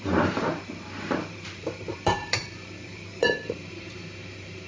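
Metal kitchenware being handled: a brief scraping rustle, then three sharp metallic clinks, the last the loudest and ringing briefly.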